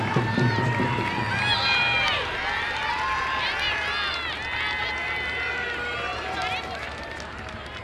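Several high-pitched voices shouting and calling out, overlapping one another, across an open soccer field.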